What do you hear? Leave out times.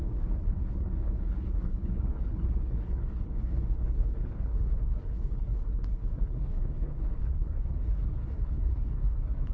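Steady low road and engine rumble inside the cabin of a moving Mitsubishi.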